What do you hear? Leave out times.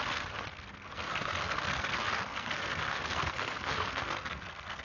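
Speedboat running fast across open water.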